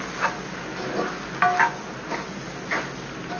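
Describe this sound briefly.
Wooden spatula stirring and turning spiced potatoes and onions in a frying pan, with irregular scrapes and taps against the pan over a faint frying sizzle.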